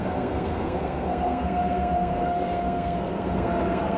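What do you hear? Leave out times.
Tokyo Metro 08 series subway car running at speed, heard from the gangway between cars: a steady rumble and clatter of wheels on rail.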